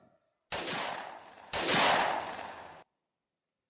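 Two loud, sudden bursts of noise, blast-like, the second louder than the first, cutting off abruptly about three seconds in.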